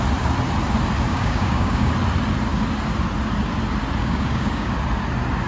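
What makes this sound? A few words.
road traffic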